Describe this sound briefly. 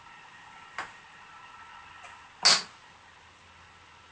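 Handling noises as a straight razor in a small wooden holder is set on a microscope stage.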